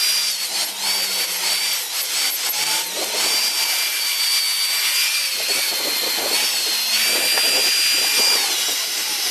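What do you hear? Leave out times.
Small angle grinder running against a cast-iron motorcycle cylinder head, a high motor whine over rough scrubbing noise that wavers as the disc is pressed on and eased off.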